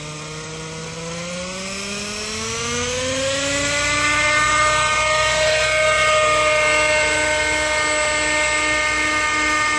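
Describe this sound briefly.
Century Hawk Pro radio-controlled model helicopter spooling up.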